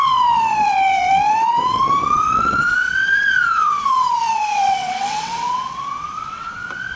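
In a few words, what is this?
siren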